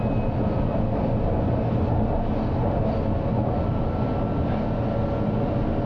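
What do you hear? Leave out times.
London Underground Hammersmith and City line train running between stations: a steady rumble of wheels on rail.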